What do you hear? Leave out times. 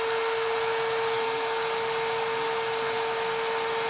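Inventables X-Carve CNC router running as its spindle and small bit engrave into a wooden board: a loud, steady high whine over a hiss.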